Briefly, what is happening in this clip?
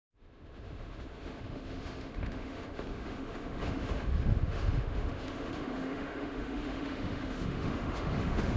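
Wind rushing over the microphone with tyres rolling on gravel as a bicycle descends a dirt track at speed.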